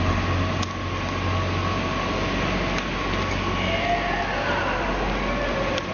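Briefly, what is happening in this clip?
Kubota utility vehicle's engine running steadily at low speed as it drives over a cardboard bridge.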